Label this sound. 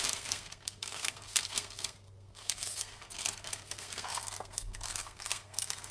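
parchment paper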